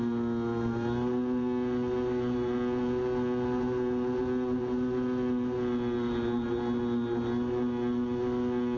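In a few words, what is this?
model aircraft motor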